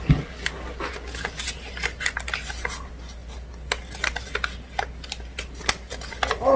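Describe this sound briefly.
Origami paper being folded and creased by hand: scattered short paper rustles and crinkles.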